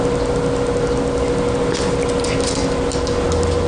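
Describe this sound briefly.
Two dogs playing on a wooden floor.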